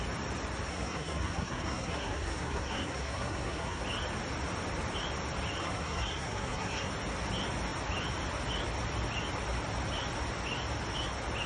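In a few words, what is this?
cricket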